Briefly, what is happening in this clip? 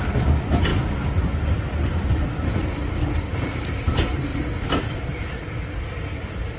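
Steam-hauled train of passenger coaches rolling past: a steady low rumble.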